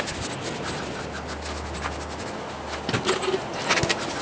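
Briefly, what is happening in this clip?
Paintbrush stroking black paint onto a metal attachment plate: an irregular scratchy swishing that comes and goes with each stroke, with scattered small clicks and knocks.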